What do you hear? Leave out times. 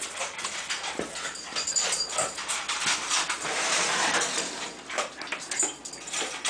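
A dog eating from a stainless steel bowl on a tile floor: a fast, steady run of crunching and clicking as food and teeth knock against the metal bowl.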